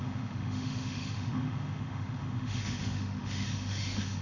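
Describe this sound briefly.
Steady low machinery hum, with soft rustling of fabric and foam as upholstered cushions are handled, and a few scattered sharp clicks.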